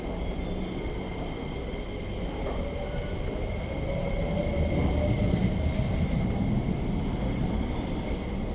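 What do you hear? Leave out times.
MTR East Rail Line SP1900 (IKK) electric train pulling out of the platform and gathering speed.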